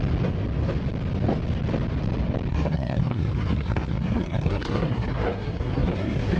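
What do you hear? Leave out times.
Freight cars of a Norfolk Southern train rolling steadily past, a continuous rumble and rattle with the wheels clicking over rail joints.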